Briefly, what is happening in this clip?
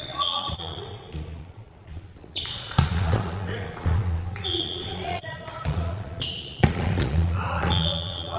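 Indoor volleyball rally: the ball is struck by hands and forearms with sharp smacks, sneakers give short high squeaks on the hardwood floor, and players call out, all echoing in a large gym hall.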